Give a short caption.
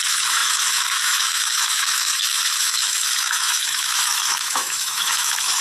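Besan-battered fish pieces sizzling and crackling as they fry in oil heated over a medium flame.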